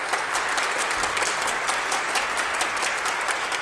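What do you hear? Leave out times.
Audience applause.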